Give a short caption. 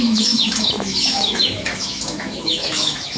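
Small birds chirping rapidly and continuously, with low farmyard animal calls underneath.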